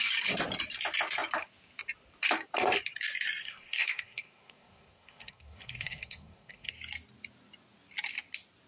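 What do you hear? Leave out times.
Plastic toy train trucks being handled: scattered clusters of light clicks and rattles as the wagons, their wheels and hook couplings knock together in the hand.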